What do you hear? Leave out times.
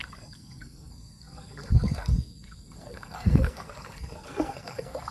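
Water lapping and sloshing close to the microphone, with a few short low bumps at irregular times.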